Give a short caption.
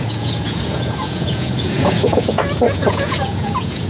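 Chickens, hens and roosters, clucking as they feed, with many short sharp taps of beaks pecking at the ground.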